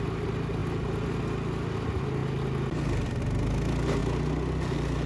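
Small petrol engine of a walk-behind stump grinder running steadily at working speed while its cutter wheel grinds down a tree stump.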